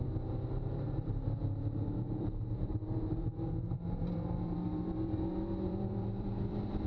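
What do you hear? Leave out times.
Car engine heard from inside the cabin under hard acceleration.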